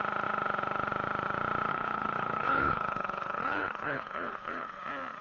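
Thunder Tiger MTA4 S28 nitro monster truck's small two-stroke glow engine running at a steady, high-pitched idle, then revving up and down in about five quick blips from about two and a half seconds in as the truck drives off, growing fainter.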